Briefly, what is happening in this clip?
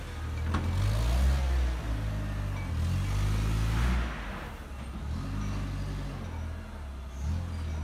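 Propane-fuelled Hyster forklift engine, its pitch rising and falling as it drives and works the load.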